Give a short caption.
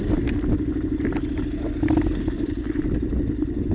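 Honda NC700's parallel-twin engine running steadily as the motorcycle rides a gravel dirt track, with clattering from the rough surface.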